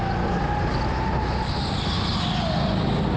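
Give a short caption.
Go-kart driven on an indoor track, heard onboard.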